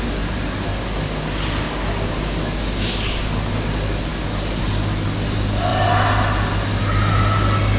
Soundscapes > Indoors
AMBRoom Residential building staircase room tone FK Local
Recording done in a residential building staircase done on a Sunday evening.
residential, staircase, stairway